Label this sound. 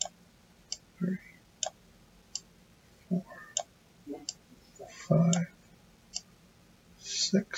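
computer mouse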